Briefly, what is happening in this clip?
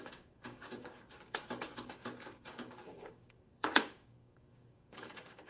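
Metal mounting bolts being unthreaded by hand from the wooden floor of an upper kitchen cabinet: a run of small irregular clicks and scrapes, with a few sharper knocks.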